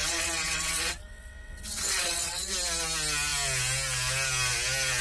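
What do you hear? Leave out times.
Handheld high-speed rotary tool cutting, its motor whine wavering in pitch as the bit loads and frees. It runs in three stretches.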